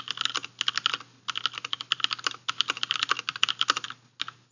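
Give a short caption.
Typing on a DIY 96-key mechanical keyboard with Kailh Pro Burgundy linear switches and PBT keycaps: a fast clatter of keystrokes in runs, broken by short pauses. The stabilised keys sound poor, which the builder blames on the stabilisers.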